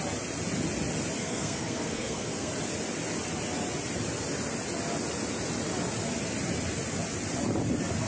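Typhoon wind and rushing floodwater making a loud, steady rush of noise, with wind buffeting the microphone.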